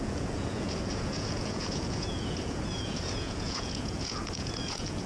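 Footsteps crunching on snow at a steady walking pace, a few sharper steps about three and a half seconds in, with wind rumbling on the microphone.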